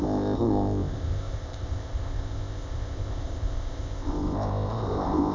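A man snoring in his sleep: two long pitched snores, one at the start and one about four seconds in, over a low steady rumble.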